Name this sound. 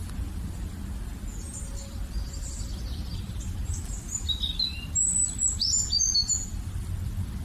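bird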